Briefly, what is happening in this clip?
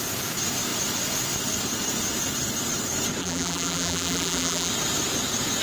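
Large vertical band saw running through a date palm trunk, giving a steady high-pitched whine over a rasping saw noise.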